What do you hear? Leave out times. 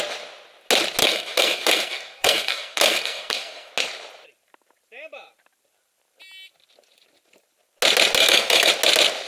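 Custom USPSA Open-division race pistol firing rapid strings of shots, several fast shots per string.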